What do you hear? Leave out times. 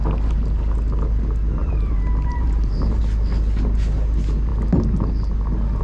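A metal ladle dipping into and scooping from a stockpot of simmering pho beef-bone broth: soft liquid sloshes and light clinks.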